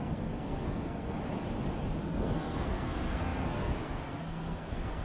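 Ocean surf washing onto the beach, a steady rush of waves, with wind buffeting the microphone.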